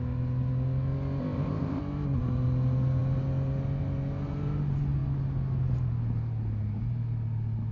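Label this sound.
motorcycle engine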